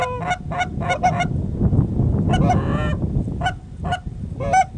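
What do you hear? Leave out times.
A flock of geese honking, many calls overlapping in a dense, continuous chorus.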